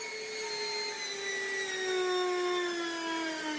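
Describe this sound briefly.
Electric ducted fan of a Multiplex Twister EDF model jet being throttled up and back down.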